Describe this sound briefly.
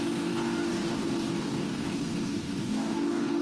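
Steam locomotive chime whistle blowing long, several tones sounding together, over the rumble and hiss of a moving train.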